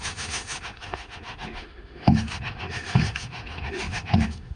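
Biltema wheel brush scrubbing a dirty aluminium alloy wheel wet with wheel cleaner: a fast, scratchy rubbing, with a few knocks along the way.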